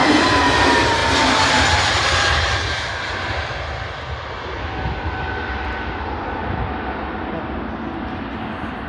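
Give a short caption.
Airbus A320-family twin-engine jet airliner on its takeoff roll.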